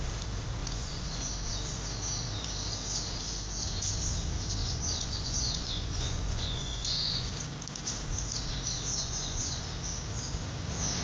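Small birds chirping and singing in quick high phrases, with a few whistled notes that curve up and down, over a steady low background rumble.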